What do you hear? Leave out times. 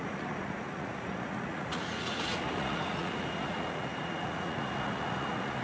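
Steady outdoor traffic noise.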